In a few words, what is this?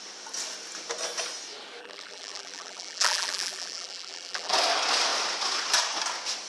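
plastic bottles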